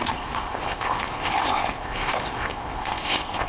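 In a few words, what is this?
chopping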